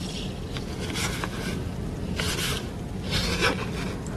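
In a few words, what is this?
trading cards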